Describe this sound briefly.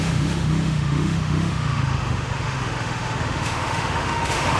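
Truck engine running and being revved, its pitch climbing and falling several times.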